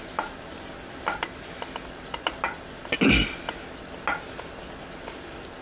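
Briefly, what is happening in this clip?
Light metallic clicks and taps of small parts and a screwdriver working on an aluminium motorcycle crankcase half while a bearing keeper is fitted.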